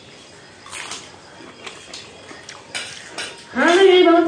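Light clinks and scrapes of a spoon and fingers on stainless steel plates during a meal. About three and a half seconds in, a woman's voice comes in loudly.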